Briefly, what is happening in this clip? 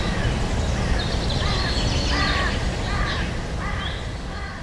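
Birds chirping and calling, many short repeated notes, over a steady low rumble of outdoor background noise.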